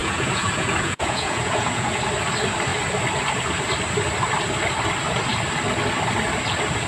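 Steady rush of flowing water from an irrigation channel, with a thin, steady high-pitched tone above it. The sound cuts out for an instant just over half a second in.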